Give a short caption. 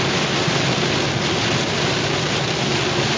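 Heavy rain hitting a car's roof and windshield over steady road and tyre noise, heard from inside the moving car.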